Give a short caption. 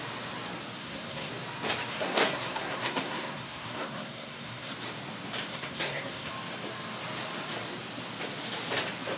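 Machinery of a glass ceramic-paint printing line running: roller conveyors and printing equipment give a steady hiss, broken by sharp metallic clicks and clanks at irregular intervals.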